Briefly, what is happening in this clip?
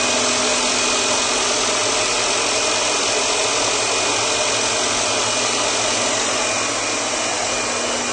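Small electric air blower running steadily, a rush of air with a motor whine, blowing through a silencer pipe onto a plastic fan that spins a dynamo.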